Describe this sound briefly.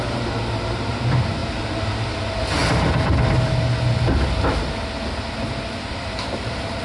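Inside a Seibu 101-series electric train standing at its terminus: the steady hum of its onboard equipment with a faint whine.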